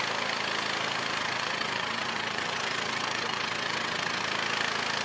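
Engine of a box truck running steadily as it drives slowly through floodwater, with an even hiss over it.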